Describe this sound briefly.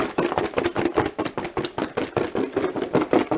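Sauced chicken wings shaken hard in a plastic bowl capped with a disposable plate.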